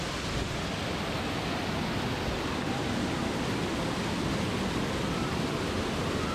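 Waterfall: a steady, loud rush of falling water.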